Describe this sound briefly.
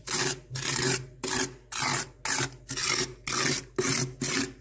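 A hand scraping thick frost from the inside of a freezer compartment.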